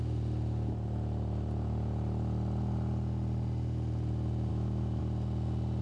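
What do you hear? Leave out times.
MGA sports car's four-cylinder engine running as the car climbs a mountain road, heard from the cockpit.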